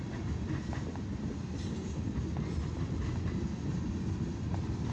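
Freight cars of a CSX mixed freight train rolling past at a grade crossing: a steady rumble of wheels on the rails.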